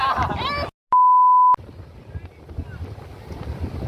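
A steady 1 kHz censor bleep, about two-thirds of a second long, cuts in just after a second of excited voices. After it, wind buffets the microphone with a low rumble.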